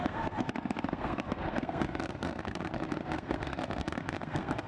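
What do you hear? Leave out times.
Fireworks display.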